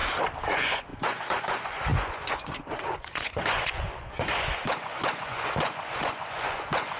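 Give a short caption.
A semi-automatic pistol fired many times in quick pairs and strings, a competitor shooting a timed IDPA stage.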